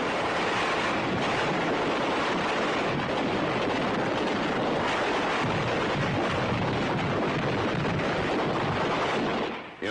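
Loud, steady roar of battle noise on an old film soundtrack, with no single shot standing out, cutting off suddenly near the end.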